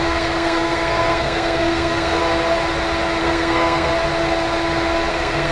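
CNC router's spindle running steadily, a constant pitched whine with overtones over a low machine rumble. The machine's built-in dust vacuum is switched off.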